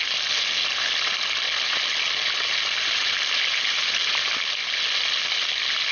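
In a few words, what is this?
deep frying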